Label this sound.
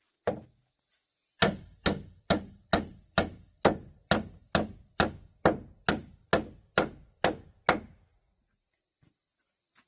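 wood striking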